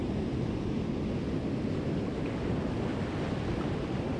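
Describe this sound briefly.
Sea surf washing steadily onto a beach, with wind buffeting the microphone.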